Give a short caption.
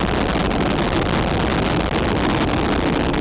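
Go-kart engine running hard, heard loud and steady from a camera mounted on the kart, with a rough mechanical drone.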